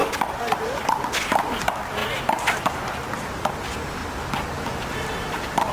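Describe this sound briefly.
A small rubber handball being slapped by hand and smacking off the concrete wall and court: sharp hits at irregular intervals, with voices of players and onlookers underneath.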